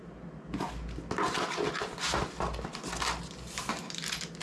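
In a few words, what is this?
quick-release mount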